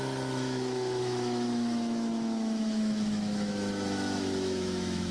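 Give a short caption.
BMW HP4 sport bike's inline-four engine running through an Austin Racing exhaust on a dynamometer.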